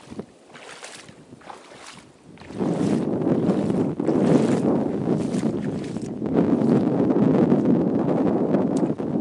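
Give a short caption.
Ocean surf on a beach. It starts faint, with scattered light ticks.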